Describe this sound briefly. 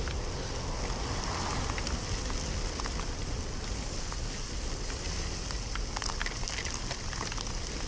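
Wind rushing over the microphone of a moving motor scooter in heavy rain.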